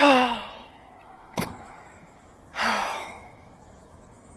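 A man's wordless groans of dismay after losing a hooked fish: one falling groan just after the start and another about three seconds in. A single sharp click comes between them.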